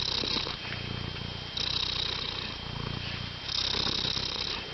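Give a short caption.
Domestic cat purring steadily.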